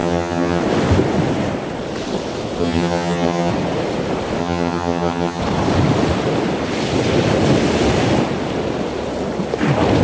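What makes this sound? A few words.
elephant seal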